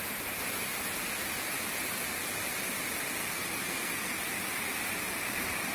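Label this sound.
creek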